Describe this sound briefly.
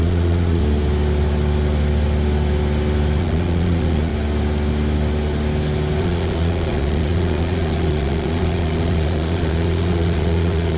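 Light propeller airplane's engine and propeller droning steadily during a climb, heard from inside the cabin.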